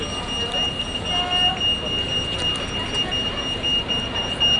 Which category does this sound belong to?
Soundscapes > Urban